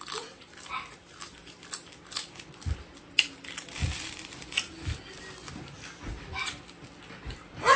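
A dog whimpering, with one short rising whine near the end, among the small clicks and cracks of boiled crab being picked apart and eaten.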